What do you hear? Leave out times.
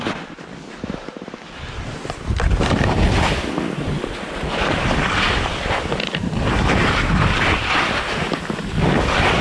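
Skis sliding and scraping down a steep snow slope, with wind rushing over the microphone.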